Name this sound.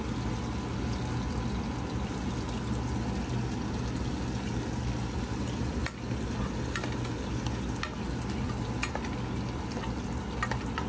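frying food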